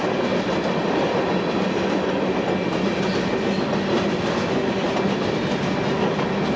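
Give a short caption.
Covered hopper cars of a freight train rolling past close by, their steel wheels giving a steady, loud rumble and clatter on the rails.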